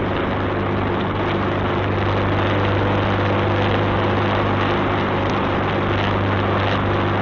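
Triumph Spitfire's four-cylinder engine and drivetrain running steadily at highway cruising speed: a loud, steady low hum with road noise.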